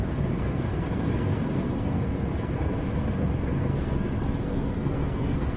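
Heavy diesel earthmoving machinery running steadily, a low engine rumble that holds an even pitch and level.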